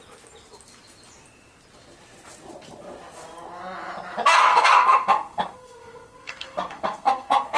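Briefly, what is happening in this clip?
Domestic hens clucking and squawking.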